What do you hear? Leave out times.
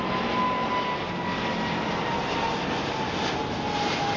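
Boeing 777's GE90 jet engines at takeoff power as the airliner climbs away, with a whining tone that slowly falls in pitch over a heavy rumble.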